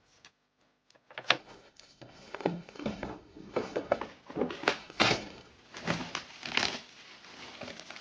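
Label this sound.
handling noise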